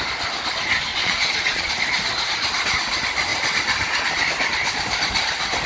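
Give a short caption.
Train running along the track, heard from on board: a steady noise of wheels on rails.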